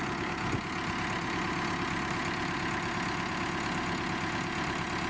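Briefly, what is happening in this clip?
Caterpillar 3054T four-cylinder turbo diesel of a 2004 Cat 420D backhoe running steadily at an even idle.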